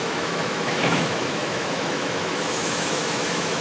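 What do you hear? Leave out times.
São Paulo Metro Line 1 train moving along the platform: a steady rumble of wheels and traction equipment with faint humming tones, growing steadily louder.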